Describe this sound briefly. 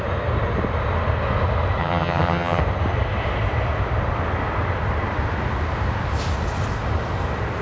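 Jet airliner engines running with a loud, steady roar, heaviest in the low rumble, with a faint steady whine on top.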